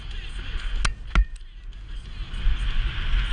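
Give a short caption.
Snowboard sliding through powder snow, a steady hiss over low wind rumble on the camera microphone.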